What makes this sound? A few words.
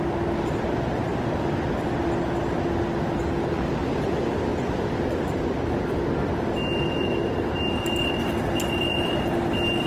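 light-rail train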